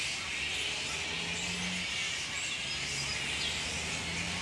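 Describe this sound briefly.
A roosting colony of grey-headed flying foxes chattering and squabbling: a continuous, dense mass of high squeaks and screeches from many animals at once.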